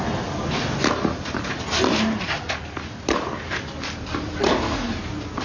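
Tennis serve and rally on a clay court: five sharp racket strikes on the ball, a second or so apart, two of them followed by a player's short grunt, over a low murmur from the stands.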